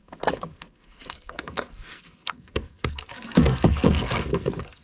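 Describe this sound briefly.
Kayak paddling: a run of splashing, sloshing paddle strokes in the water with some sharp knocks among them.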